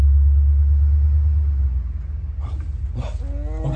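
A loud low rumble, heaviest over the first two seconds and then easing off. Near the end a baby's cooing, squealing vocal sounds come in.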